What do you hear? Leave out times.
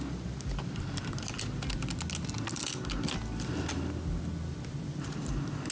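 Irregular light clicking and crinkling as a piece of nail transfer foil is handled and rubbed onto a plastic nail tip with a nail tool, with three sharper clicks spread through.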